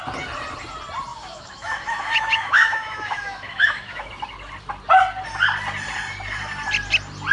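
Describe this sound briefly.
Yellow-vented bulbuls calling.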